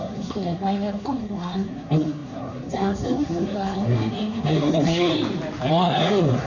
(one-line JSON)
{"title": "The square in front of Confucius temple 孔廟前廣場 - Activity host talking and singing outdoor", "date": "2014-06-28 16:48:00", "description": "Activity host talking and singing outdoor. 戶外歌唱與主持聲", "latitude": "22.99", "longitude": "120.20", "altitude": "20", "timezone": "Asia/Taipei"}